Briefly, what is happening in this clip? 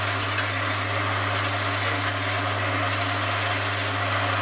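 Piezo vibratory bowl feeder running steadily: a constant low hum with the dense metallic chatter of domed metal parts rattling against each other and the steel bowl as they climb the spiral track.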